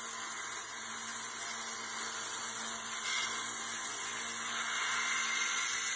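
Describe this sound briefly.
Harbor Freight 1x30 belt sander running with a steel knife blade held against the belt: a steady, high grinding hiss of steel on the abrasive over the motor's hum.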